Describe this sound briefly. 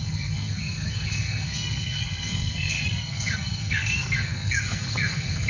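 Birds chirping in bouts of quick falling notes, over a steady, finely pulsing insect drone and a low rumble.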